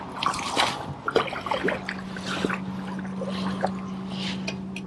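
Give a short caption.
Kayak paddle strokes in shallow, weedy marsh water: the blade dipping, pulling and dripping in an uneven rhythm.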